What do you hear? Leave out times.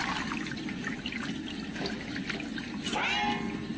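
Water splashing and trickling as neem leaves are washed by hand in a stainless-steel bowl of water.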